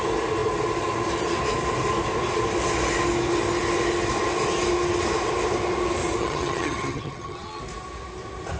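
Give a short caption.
Merseyrail Class 508 electric multiple unit running, heard from inside the carriage: a loud, steady rumble and rattle of the train under way, with a whine that holds through most of the ride.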